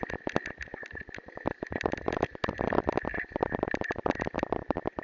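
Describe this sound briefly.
Bicycle ride over a muddy, rutted dirt track: tyres rolling through mud and gravel under constant rattling and knocking, with a thin steady high tone throughout.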